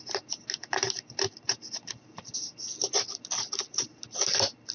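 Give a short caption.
Irregular light taps, clicks and scratches of a wooden popsicle-stick craft piece being handled and pressed against a wooden tabletop.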